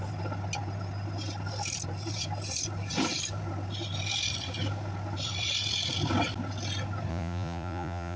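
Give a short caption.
Hand chisel cutting into a wooden blank spinning on a lathe.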